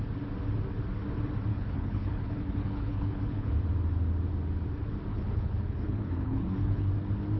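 Car engine running with steady road rumble, a low hum whose pitch climbs slightly near the end as the engine speeds up.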